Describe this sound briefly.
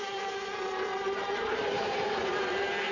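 Several race motorcycle engines running at high revs together, their pitches drifting up and down as the bikes accelerate, change gear and brake around the circuit.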